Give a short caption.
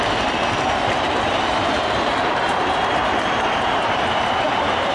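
Baseball stadium crowd cheering and applauding, a steady wash of clapping and voices that holds at the same level throughout.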